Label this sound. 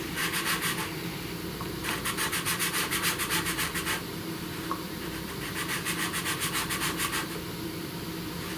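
pastel pencil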